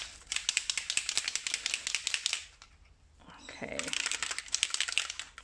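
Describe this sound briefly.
A Dylusions shimmer spray bottle being shaken hard, the mixing ball inside rattling rapidly.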